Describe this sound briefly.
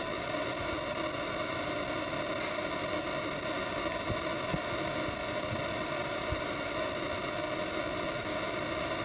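Steady droning background noise that does not change.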